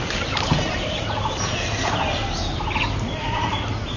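Birds chirping and calling, with many short whistled chirps and quick rattling trills repeated throughout.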